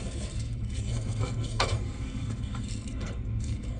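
Handling sounds of a metal muffin pan covered in plastic wrap being settled on a wire rack: a sharp knock at the start, another just under two seconds in, and a few faint clicks and rustles, over a low steady hum.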